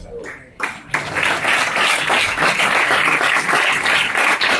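Audience applauding, swelling in about a second in and continuing steadily.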